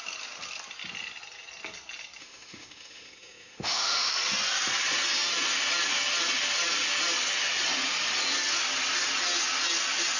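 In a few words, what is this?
power tool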